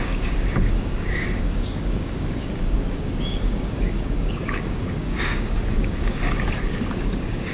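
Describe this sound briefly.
Kayak paddling.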